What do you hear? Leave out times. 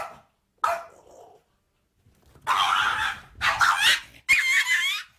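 A dog yelping and whining.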